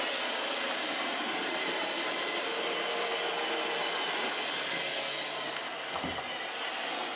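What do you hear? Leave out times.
iRobot Roomba 620 robot vacuum running on carpet.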